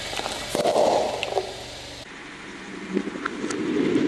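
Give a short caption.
Car tyre rolling over small plastic toys and crushing them: cracking and crunching plastic over a low engine hum.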